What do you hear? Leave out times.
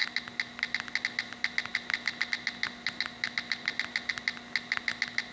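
iPhone 3G on-screen keyboard key clicks as a text message is typed.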